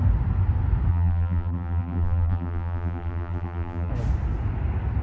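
Steady low outdoor background rumble, with a brief faint high hiss about four seconds in.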